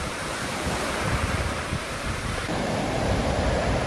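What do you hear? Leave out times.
Sea surf breaking and washing up the shore in a steady rush.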